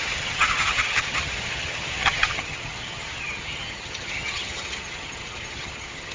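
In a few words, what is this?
eel trap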